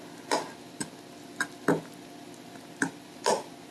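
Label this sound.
fork and bowl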